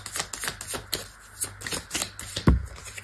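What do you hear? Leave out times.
Tarot cards being shuffled by hand.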